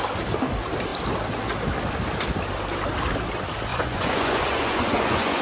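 River water rushing and splashing steadily around a bamboo raft drifting down a shallow, fast-flowing stream. The sound gets slightly louder a little past halfway, as the view switches to another shot.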